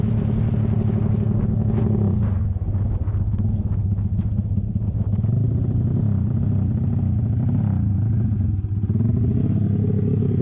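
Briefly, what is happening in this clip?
Motorcycle engine running at a fairly steady speed.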